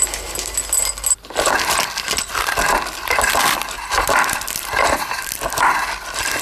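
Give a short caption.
Plastic spice packets of peppercorns crinkling and rustling as they are handled and torn open.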